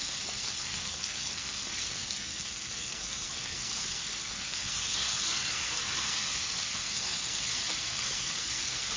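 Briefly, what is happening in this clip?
Breaded chicken pieces deep-frying in hot oil in a kadai, a steady bubbling sizzle.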